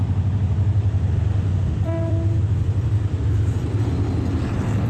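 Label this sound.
train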